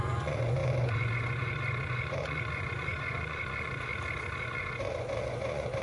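Remote-control toy excavator's small electric motors whining in stretches of a few seconds as the boom and bucket move, over a steady low buzzing hum.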